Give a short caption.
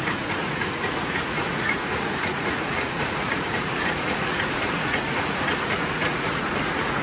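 Weaving looms in a jute mill running together, making jute sacking: a dense, steady mechanical clatter of many machines at once.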